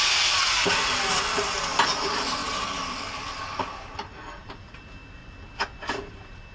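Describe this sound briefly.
Handheld angle grinder grinding the spring-steel blade, its motor whine wavering as the disc bites.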